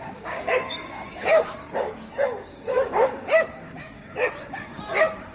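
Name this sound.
dog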